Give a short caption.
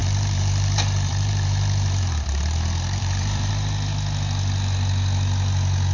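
1940s Farmall Cub tractor's four-cylinder flathead engine running steadily as the tractor drives along.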